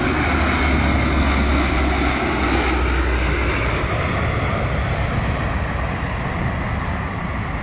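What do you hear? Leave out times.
Lockheed C-130 Hercules's four turboprop engines droning as the transport lands and passes low overhead.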